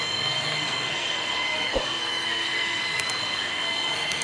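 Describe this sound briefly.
Electric angle-grinder-type polisher with a felt pad running steadily on glass, a constant high whine as the pad buffs polishing compound across the pane.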